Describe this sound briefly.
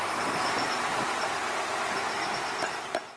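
Tractor-drawn tank sprayer hissing steadily as its jet sprays, over the tractor's running engine.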